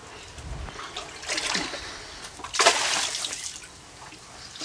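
Water splashing and sloshing in a few short bursts, the loudest about three seconds in.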